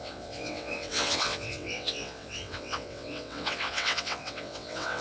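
A person chewing a mouthful of rujak, with a few short clicks and scrapes of a metal spoon in a ceramic bowl, about a second in and again around four seconds in as another spoonful is taken.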